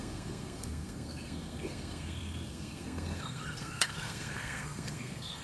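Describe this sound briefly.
Birds chirping and calling over steady background ambience.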